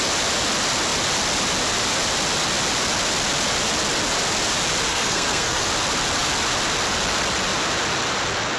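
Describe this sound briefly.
Model rocket's F10-8 motor firing, heard through the rocket's onboard camera microphone.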